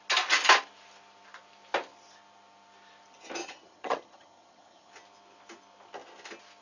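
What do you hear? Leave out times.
Stick (arc) welder on steel.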